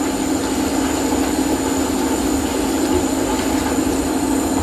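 Steady hum of a portable induction hob running under a pan of simmering cream sauce, with a thin high whine above it.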